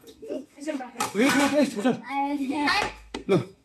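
Voices of children and adults talking over each other, with a short sharp click about three seconds in.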